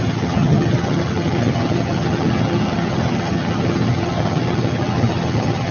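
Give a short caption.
Steady hum of room ventilation, a fan or air-conditioning unit running.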